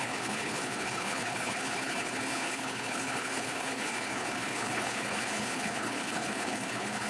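Metal lathe running steadily under power, its motor and gearing humming as a cleanup cut is taken on the bar.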